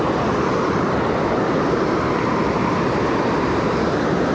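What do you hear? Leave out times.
Steady rush of a fast river flowing around a wading angler.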